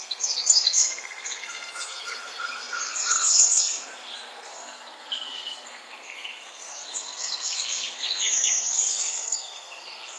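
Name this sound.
bird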